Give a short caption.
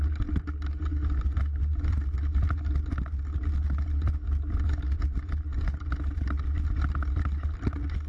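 Wind buffeting an action camera's microphone as a mountain bike descends a rough dirt trail at speed, with a steady low rumble and a continual clatter of knocks and rattles from the bike over the bumpy ground.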